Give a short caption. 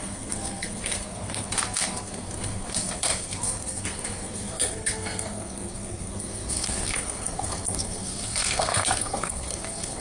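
A spoon clinking and scraping in a pressure cooker pot as packet spice is stirred into cooked beef.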